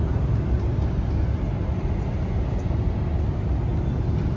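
Street traffic noise: a steady low rumble of passing cars and motorbikes.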